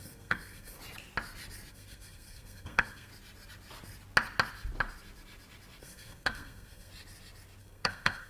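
Chalk writing on a blackboard: a string of irregular sharp taps and short scrapes as the chalk strikes and drags across the board, about a dozen in all.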